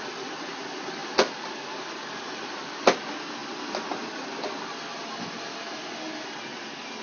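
Robot vacuum cleaners (iRobot Roombas) running on carpet with a steady whir. Two sharp knocks come about one and two and a half seconds in, followed by a few lighter taps.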